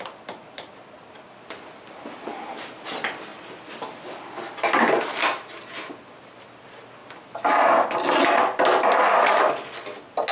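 Ceramic tile being handled and worked on a manual rail tile cutter: light taps and ticks at first, then loud scraping and clattering of tile against the cutter's metal bed and rails in the second half.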